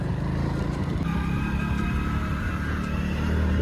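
Motorcycle engine running under way, with a steady rapid low pulsing. A steady higher-pitched tone sits over it from about a second in until near the end.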